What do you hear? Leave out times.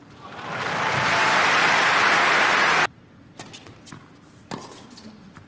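Tennis ball struck by rackets a few times.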